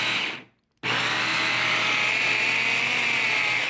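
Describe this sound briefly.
Electric mini chopper's motor running at full speed, chopping onion, green chillies, garlic, ginger and spices into a paste.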